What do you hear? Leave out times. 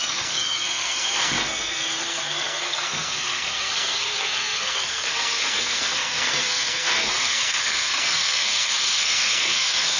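An N scale SW9 model diesel switcher locomotive running around the track: a high, wavering motor whine with the hiss of wheels on rail, and a few sharp clicks.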